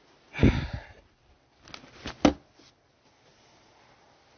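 Handling noises while the aluminium intake manifold and the camera are moved on a small-block engine: a muffled thump and rubbing about half a second in, then three sharp clunks around two seconds in.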